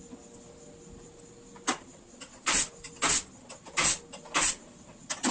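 Pneumatic pin nailer firing pins into a wooden stool's glued seat: one sharp shot, then four loud shots about every half second, and two lighter ones near the end.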